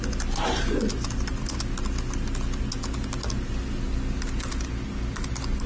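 Typing on a computer keyboard: a run of quick, irregular keystrokes as a short line of text is typed, with a steady low hum underneath.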